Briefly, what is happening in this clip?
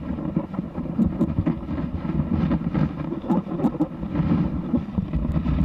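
Snowboard base sliding over snow, a continuous low rumble and scrape with small ticks and bumps, carried through the camera mounted on the board, with wind on the microphone.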